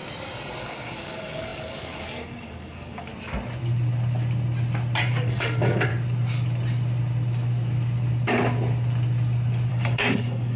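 Metal kitchenware clinking and knocking as it is handled: a quick cluster of strikes a little past halfway, then two more single knocks, the last near the end. Under them a steady hiss stops early on and is replaced by a steady low hum.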